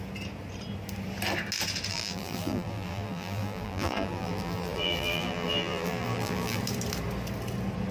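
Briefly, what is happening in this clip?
Small metal clicks and clinks at irregular intervals: screws and washers being undone from an electric iron's soleplate cover plate with a screwdriver and set down on the bench.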